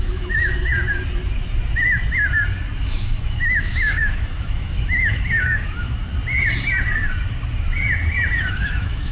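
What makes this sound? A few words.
bird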